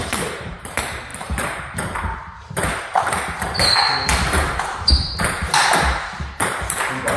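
Table tennis balls clicking off bats and tables in rallies at two tables: an irregular stream of sharp knocks in a large sports hall, with two brief high squeaks near the middle.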